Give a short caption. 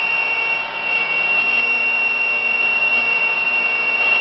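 Pistorius MN 200 double miter saw running with a steady high whine.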